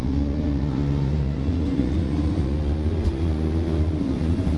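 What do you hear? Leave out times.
Alexander Dennis E40D double-decker bus with a ZF automatic gearbox, heard from inside: the engine revs up and its pitch drops back at each gear change several times. Later a steady whine climbs slowly with road speed; this is the loud differential whine heard at speed.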